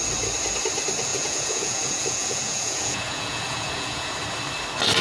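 Benchtop wire stripping machine cycling once as a wire is fed in: a short, loud mechanical burst lasting about half a second, about four and a half seconds in, over a faint steady background.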